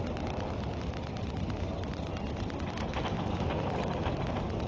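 Many motorcycle engines running and revving at once, a dense rumble with short sharp cracks throughout.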